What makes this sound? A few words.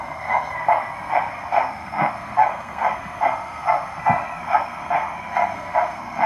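model locomotive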